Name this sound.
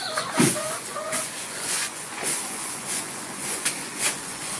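hay rustling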